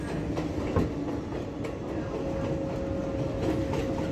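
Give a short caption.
Kawasaki R188 subway car running between stations, heard from inside: a steady rumble of wheels on rail with clicking from the rail joints. Over it.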